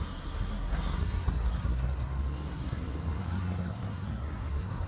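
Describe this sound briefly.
Engine of a classic lowrider car running as it drives away down the street.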